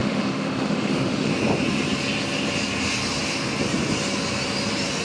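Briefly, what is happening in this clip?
Jet whine from an Airbus A320 on the ramp during pushback: steady and loud.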